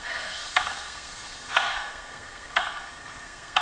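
Sharp ticks evenly spaced about once a second, each with a short echo.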